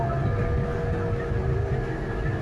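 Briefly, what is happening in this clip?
Coach bus cabin while driving on a highway.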